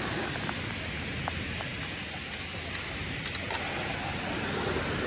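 Steady rushing noise of rain and the flooded river, with a few sharp ticks about three and a half seconds in.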